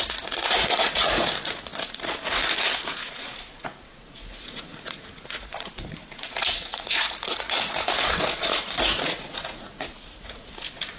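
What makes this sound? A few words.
card pack wrapper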